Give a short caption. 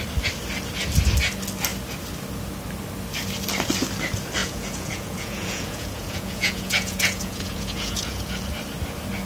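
Dog panting.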